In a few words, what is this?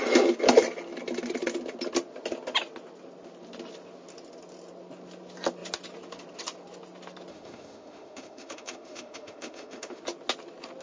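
floor jack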